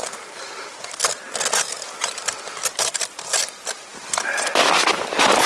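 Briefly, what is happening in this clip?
Scattered small metallic clicks and rustling of snow as a KP-320 body-grip beaver trap is handled and set.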